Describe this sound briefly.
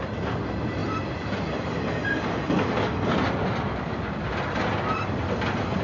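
Empty intermodal freight cars of a Norfolk Southern train rolling past at speed: a steady wheel-on-rail rumble with the clickety-clack of wheels over rail joints and short high squeaks now and then.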